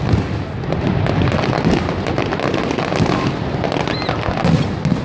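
Fireworks display: aerial shells bursting in an irregular run of sharp bangs with crackling in between, the biggest bangs near the end.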